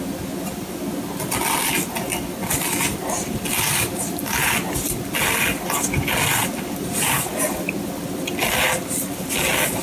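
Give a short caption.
Stainless-steel pineapple corer being twisted down through a whole pineapple.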